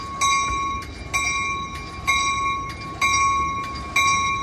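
Train bell ringing at a steady pace of about one stroke a second, each stroke ringing on, as an Amtrak California train led by cab car 8306 pulls slowly out. The train runs with a low rumble underneath.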